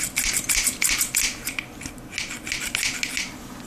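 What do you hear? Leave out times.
Hair-cutting scissors snipping close to the microphone in quick, irregular runs of sharp clicks.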